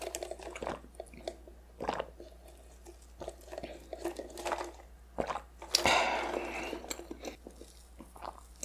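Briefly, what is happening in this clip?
Close-miked chewing and wet mouth sounds of soft, cream-filled roll cake being eaten: many small sticky clicks and smacks.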